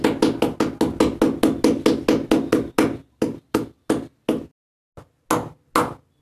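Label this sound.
taps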